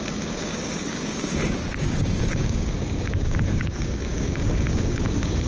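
Wind buffeting the microphone, with a steady hiss of splashing water from a pond's spray fountain underneath. Scattered light ticks come in about one and a half seconds in.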